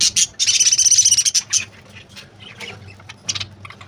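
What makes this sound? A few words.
parrot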